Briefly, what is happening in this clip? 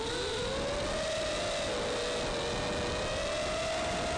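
The RCX 2206 brushless motors and KK5040 props of an FPV quadcopter, recorded by its onboard camera: a loud whine whose pitch rises and falls with the throttle.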